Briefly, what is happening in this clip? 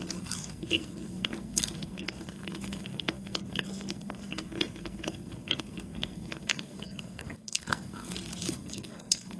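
Biting into and chewing a sugar-coated, cream-filled donut up close to the microphone.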